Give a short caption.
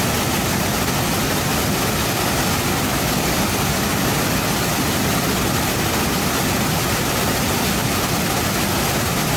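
Waterfall: water pouring over rock ledges into a pool, a steady, even rush.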